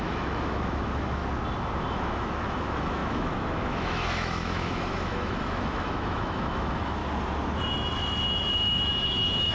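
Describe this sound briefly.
Motor scooter riding through city traffic: a steady rush of wind, engine and road noise.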